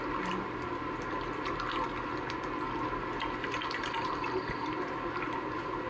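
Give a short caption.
Water pouring and trickling from a tippy-tap, a foot-pedal-tipped water container, onto hands being rinsed of soap.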